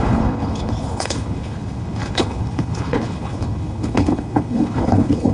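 Light clicks and taps of baseball cards being handled and set down on a tabletop, a few scattered sharp ticks that come closer together near the end.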